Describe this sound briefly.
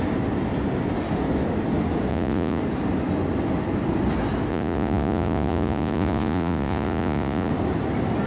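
Double-stack intermodal freight train's well cars rolling past in a steady rumble.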